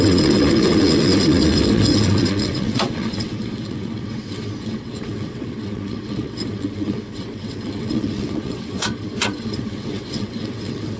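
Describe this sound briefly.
MWfly aircraft engine on a test bench being throttled back from high revs.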